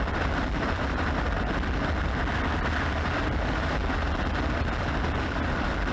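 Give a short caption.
Motorcycle riding at speed: loud rushing wind and engine noise.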